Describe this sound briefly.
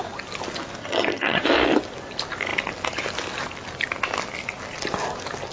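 Close-up mouth sounds of eating beef bone marrow: sucking and slurping the marrow out of cut bone sections, wet chewing, and small clicks of a metal spoon scraping inside the bone.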